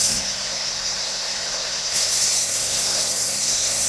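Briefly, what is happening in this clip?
Belt grinder running with a steady high whine while G10 knife scales are ground on the contact wheel.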